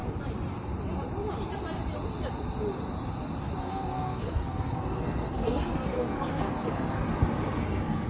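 Insects chirring in a steady, unbroken high drone, over a low rumble.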